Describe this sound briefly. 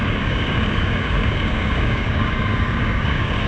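Suzuki KingQuad 750 ATV's single-cylinder engine running under way on a gravel trail, over a steady rumble of wind and tyre noise.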